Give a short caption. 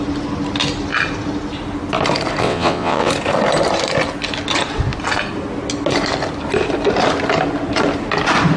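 Large plastic jars of salted crab in brine being handled and tipped on a stone countertop: scattered knocks, clicks and plastic crackles. A steady low hum runs underneath.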